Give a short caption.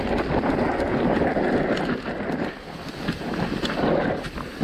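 Mountain bike descending a rough dirt trail at speed: tyres rolling over dirt and rock and the bike clattering over bumps, with wind noise on the microphone.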